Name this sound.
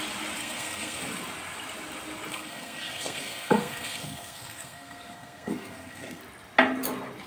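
pouring water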